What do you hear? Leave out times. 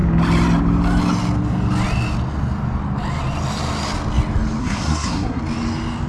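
Kyosho MP9e electric 1/8-scale RC buggy running around a dirt off-road track.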